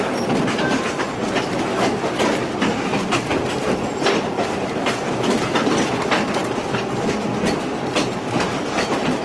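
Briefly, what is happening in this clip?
Two-foot narrow-gauge open passenger car rolling along the track, a steady rumble of wheels on rail with frequent irregular clicks and rattles.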